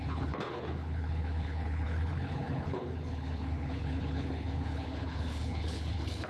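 Chevrolet Silverado pickup's engine idling steadily through long-tube headers and a newly fitted Carven exhaust, a deep, even exhaust note.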